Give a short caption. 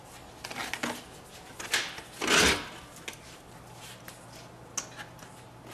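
Plastic and metal parts of a Grammer seat being handled and moved on a workbench: scattered knocks, clicks and rattles.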